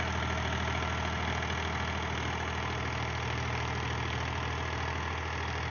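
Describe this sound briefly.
Powertrac 439 Plus tractor's 41.7 hp diesel engine running steadily under load, driving a 7-foot rotavator through soil, the rotor churning the earth under the engine hum.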